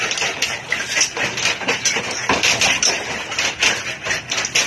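Irregular small splashes and patters of water thrown over a Doberman puppy and onto a wet tiled floor during its bath, mixed with the light clicks of the puppy's paws on the tile.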